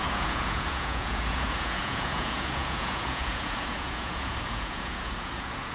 La Salud, Barcelona, Barcelona, España - Afternoon rain
Afternoon rain recorded from my bedrrom window.
Barcelona, Spain, 22 September